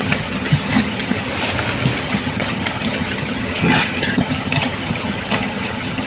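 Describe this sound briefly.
Soil being scraped and cleared by hand from around a buried object: scattered small clicks and knocks of dirt and pebbles.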